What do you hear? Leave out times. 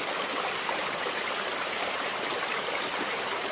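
Shallow river water flowing and rippling over rocks: a steady rushing, mostly high in pitch with little low rumble.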